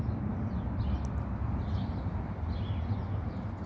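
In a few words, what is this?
bird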